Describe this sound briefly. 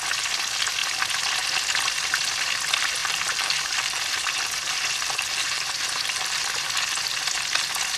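Whole chicken deep-frying in hot oil in a metal pan.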